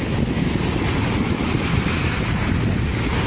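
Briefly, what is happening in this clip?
Sea surf breaking and washing in foam over a pebble beach and around boulders, a continuous rushing wash.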